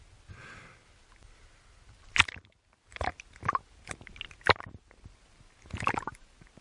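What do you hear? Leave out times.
Water sloshing and bubbling around a GoPro in its waterproof housing as a swimmer moves through shallow water: irregular sharp splashes and bubble pops over a low rumble.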